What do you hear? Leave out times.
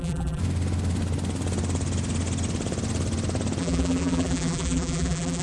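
Robinson R22 helicopter in cruise flight, heard from inside the cabin: the four-cylinder piston engine and rotor make a loud, steady drone with no change in pitch.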